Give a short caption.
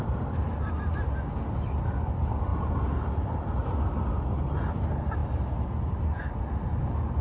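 Wind rushing in through an open car window at highway speed, buffeting the microphone over the tyre and road noise.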